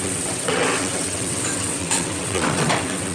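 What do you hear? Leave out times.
Kitchen work noise: a steady mechanical hum with scattered sharp metal knocks and clinks.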